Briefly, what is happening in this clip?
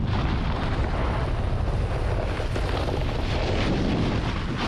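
Wind buffeting the microphone of a snowboarder riding downhill.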